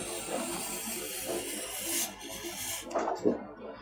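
Kangaroo leather lace being drawn through a small vise-mounted lace-cutting tool: a faint, steady dry rubbing hiss as the lace slides past the blade, stopping a little past halfway.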